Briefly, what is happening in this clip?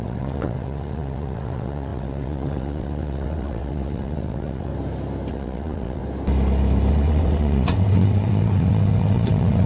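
Boat engine idling with a steady low rumble.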